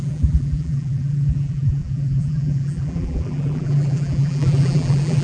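A steady low engine-like drone held on one pitch over a low rumble, starting abruptly at the outset.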